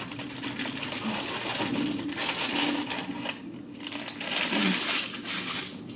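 Paper fry sleeve crinkling and rustling as it is handled and emptied of sweet potato fries, in two long spells with a short break about three and a half seconds in.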